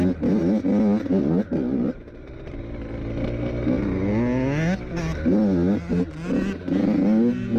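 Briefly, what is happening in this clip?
Dirt bike engine revving hard while riding. Its pitch climbs and falls back again and again, with frequent sudden short drops in level.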